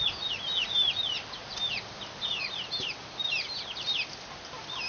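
Young chickens (pullets) peeping over and over: many short, high chirps that drop in pitch, several a second, from a number of birds at once.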